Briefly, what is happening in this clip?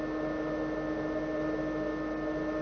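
6040 CNC router humming steadily while standing still, a whine of several held tones with the strongest low.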